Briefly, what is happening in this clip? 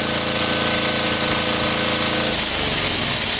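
Diesel generator engine running steadily under a 1500-watt load.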